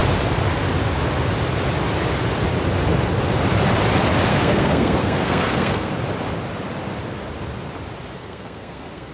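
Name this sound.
water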